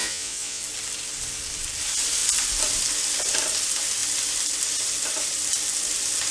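Chopped onions sizzling in hot oil in a stainless steel pan. From about two seconds in they are stirred with a wooden spatula, and the sizzle gets a little louder.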